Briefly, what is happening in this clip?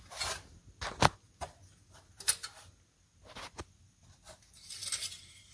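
Intermittent scraping, rubbing and clicking as the automatic transmission fluid dipstick of a 2007–2009 Toyota Camry is worked loose and drawn out of its filler tube.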